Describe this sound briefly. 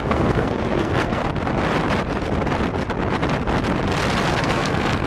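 Passenger train running steadily, heard from on board: an even rush of wheel and track noise with wind buffeting the microphone.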